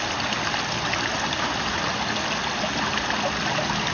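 Steady trickle of running water in a backyard pond, an even splashing hiss without pauses.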